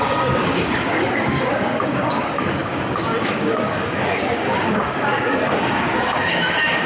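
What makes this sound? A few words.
volleyball game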